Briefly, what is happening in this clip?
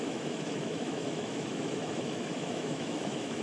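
Small rocky mountain stream rushing and splashing over boulders in little cascades.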